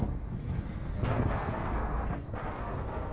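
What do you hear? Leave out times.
Wind buffeting an action camera's microphone as a mountain bike rolls fast along a dirt trail, with tyre rumble and the bike rattling over bumps. The noise swells and dips, with a few short knocks.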